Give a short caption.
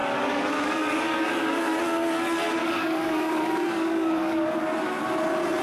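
A pack of small dirt-track race cars running together at racing speed, several engine notes overlapping in a steady, continuous drone.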